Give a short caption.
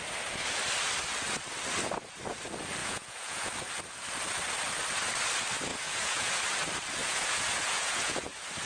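Rows of fountain jets spraying up out of a shallow pool and splashing back.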